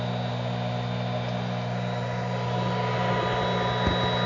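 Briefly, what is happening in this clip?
Flashforge Guider 2 3D printer's Z-axis stepper motor driving the build plate during the bed-levelling routine: a steady, even-pitched hum with a high whine.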